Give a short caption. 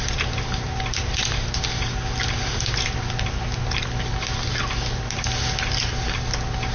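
A person biting into and chewing a crunchy El Lobo almond-and-honey wafer bar.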